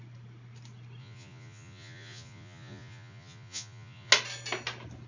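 Fingers working at the shrink-wrap packaging of a motorcycle chain master link: a few faint clicks, then a loud crinkle of plastic wrap for under a second near the end. A steady low hum runs underneath.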